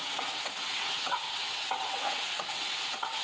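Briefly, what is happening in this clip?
Tomato pieces sizzling in hot oil in a metal kadhai while a metal spatula stirs them, scraping and tapping the pan in short irregular strokes over a steady sizzle. The tomatoes are being fried down until soft.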